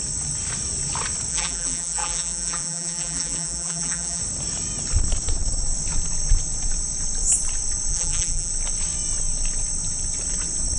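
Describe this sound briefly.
A chorus of insects droning steadily and high-pitched over a swamp at dusk.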